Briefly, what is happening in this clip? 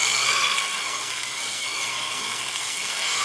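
Small electric motor and gears of a toy radio-controlled Lamborghini whining as it drives and drifts, the pitch rising and falling with the throttle.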